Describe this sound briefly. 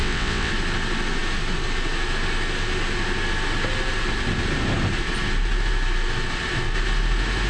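Steady road ride noise: low wind rumble on the microphone mixed with engine and tyre noise from riding in heavy city traffic close behind a container truck.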